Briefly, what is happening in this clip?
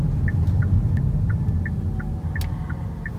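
A Kia's turn-signal indicator ticking steadily inside the cabin over low road and engine rumble.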